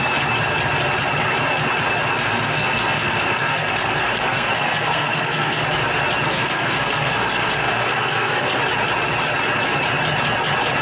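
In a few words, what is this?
sewing machine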